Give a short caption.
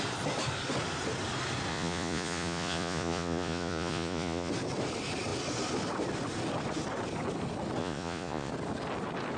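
Passenger coaches of a moving express train running over the rails, heard from an open coach doorway: a steady rumble with continual wheel clatter over the track.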